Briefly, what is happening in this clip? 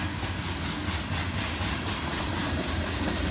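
Freight cars, tank cars, hoppers and boxcars, rolling steadily past: a continuous low rumble of wheels on rail with clacking over the joints.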